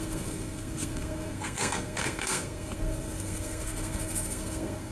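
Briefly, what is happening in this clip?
A few light clicks and taps of a paintbrush on a watercolour palette.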